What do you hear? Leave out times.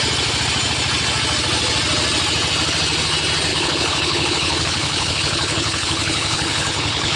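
Homemade sawmill bandsaw running steadily as its blade rips a log of weru wood into slabs, a continuous mechanical drone with cutting noise.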